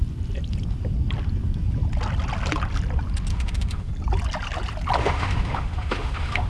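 Water splashing and sloshing at the surface, starting about two seconds in, over a steady low rumble, as a hooked fish is brought up beside the boat.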